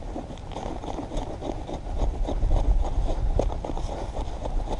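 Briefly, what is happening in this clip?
Knife blade shaving thin curls off a stick of wood to make a feather stick: a run of short, irregular scrapes.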